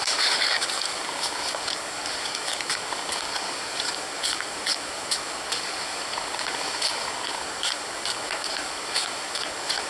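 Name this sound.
paper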